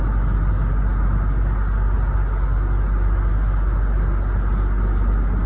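Cicadas droning steadily at a high pitch, the drone swelling briefly about every second and a half, over a low steady rumble of light traffic.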